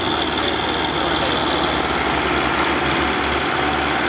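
Diesel tractor engine running steadily under heavy load, straining to pull a trolley stuck in sand that does not come free.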